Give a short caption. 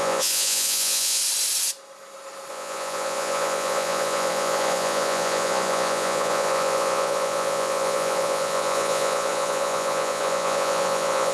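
Metal lathe cutting a 1/4-28 thread on a thin rod, taken slowly, with a milling machine running at the same time: a steady machine hum with a constant tone.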